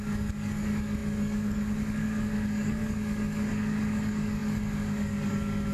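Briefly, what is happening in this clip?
Twin Seven Marine 627 supercharged V8 outboards running at a steady pitch under way.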